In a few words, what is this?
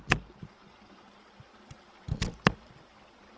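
knife chopping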